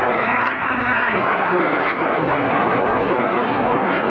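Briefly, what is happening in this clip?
A close formation of six Canadair NF-5 fighters passing overhead, the loud, steady rush of their J85 turbojets with a slowly shifting, phasing tone.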